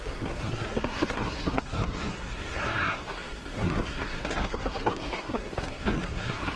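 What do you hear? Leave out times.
Wind buffeting the microphone over the rumble of a mountain bike's tyres on a rough trail, with frequent knocks and rattles from the bike.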